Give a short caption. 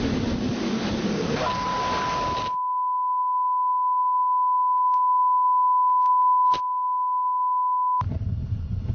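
Roar of a simulated tornado.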